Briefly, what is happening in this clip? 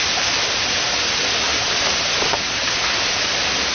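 Water running at a mostly frozen waterfall.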